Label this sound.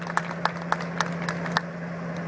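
diesel locomotive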